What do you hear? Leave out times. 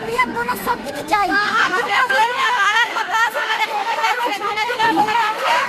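A crowd of women shouting and talking over one another at once, several loud voices overlapping without pause: protesters airing their grievances together.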